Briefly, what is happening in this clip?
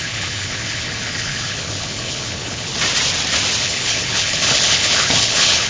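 Marinated chicken pieces sizzling as they fry on high heat in a metal pan, stirred and scraped with a wooden spatula.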